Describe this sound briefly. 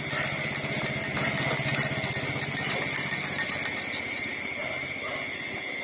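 Newborn puppies suckling at their mother's teats.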